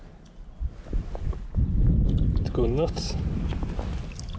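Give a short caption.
Water sloshing and splashing around a wading angler's hand and legs in a shallow stream, in two spells of irregular low rumble.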